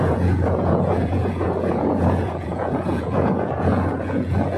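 Diesel multiple unit train running, a steady low hum under an even, continuous rush of noise.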